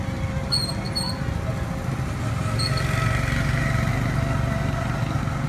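Steady low mechanical rumble of the Frog Hopper kiddie drop ride's machinery as it lifts the seat carriage, growing a little louder midway, with a few short high squeaks.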